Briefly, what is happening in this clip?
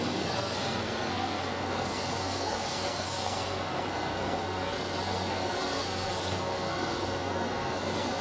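Keihan 3000 series electric commuter train running past along an underground station platform.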